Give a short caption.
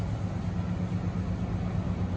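DART light rail train running along the track, heard from on board: a steady low rumble of wheels and motors with no breaks.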